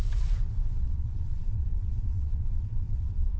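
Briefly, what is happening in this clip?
Steady low rumble of a car driving slowly, heard from inside the cabin.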